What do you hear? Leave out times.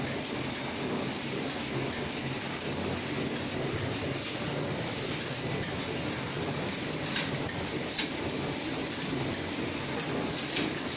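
Paper plate forming machines running on a production line: a steady, dense mechanical clatter.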